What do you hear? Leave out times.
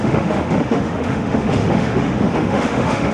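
A vintage Melbourne W2-class tram running along the track, heard from on board: steady rumble of wheels on rail with occasional clickety-clack over rail joints.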